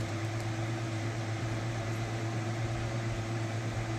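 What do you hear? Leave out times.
Steady low machine hum with a constant hiss, unchanging throughout, and a few faint light ticks.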